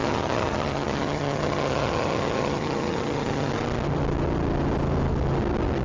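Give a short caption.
Supercharged V8 of the Terraplane land-speed car at speed, heard from inside the car under heavy wind and tyre roar.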